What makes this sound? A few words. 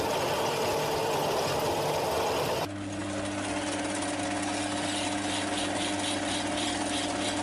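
lathe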